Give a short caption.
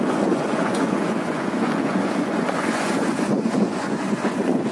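Steady wind buffeting the microphone from a vehicle moving along a dirt road.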